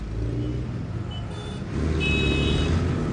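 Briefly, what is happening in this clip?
Street noise fading in and growing louder: a motor vehicle's engine running close by and getting louder.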